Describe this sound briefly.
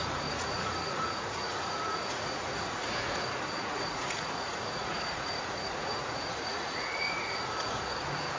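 An insect trilling steadily at a high pitch, in fine, even pulses, over a constant background noise.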